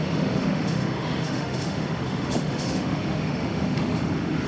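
Steady low rumble of road traffic, with a few light scrapes and clicks as flour is scooped from a plastic tub.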